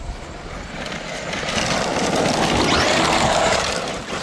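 Electric RC truck speeding past on dirt, its tyres spraying dirt and gravel; the sound grows to its loudest about three seconds in as it passes close, then fades away.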